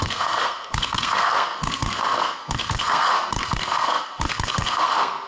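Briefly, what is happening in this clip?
Gunfire.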